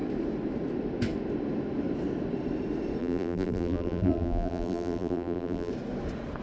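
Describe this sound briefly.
R160 subway car running at speed through a tunnel, heard from inside the car: a steady, loud rumble of wheels on rail.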